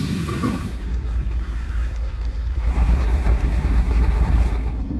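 Vehicle engine idling: a steady low rumble. The rest of the sound changes abruptly about a second in and again near the end.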